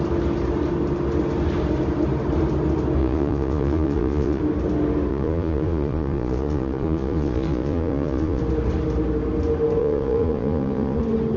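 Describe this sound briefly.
Interior ride sound of a 2005 New Flyer D40LF transit bus: its Cummins ISL diesel engine and ZF Ecomat automatic transmission running under a constant low rumble, with engine and drivetrain tones slowly rising and falling several times as the bus speeds up and slows. Light rattles from the cabin fittings are heard throughout.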